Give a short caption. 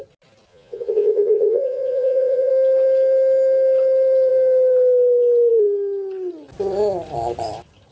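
Ringneck dove of the long-voiced 'puter pelung' type cooing.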